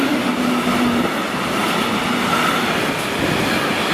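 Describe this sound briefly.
Freight train headed by a class 181 electric locomotive passing close by.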